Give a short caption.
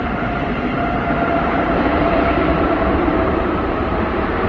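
Jet engines of a Wizz Air Airbus A320-family airliner on its landing rollout just after touchdown: a loud, steady rush of engine noise.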